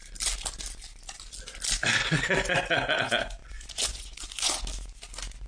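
A foil trading-card pack wrapper being torn open by hand and crinkled, in short crackles with a longer, louder stretch of tearing about two seconds in.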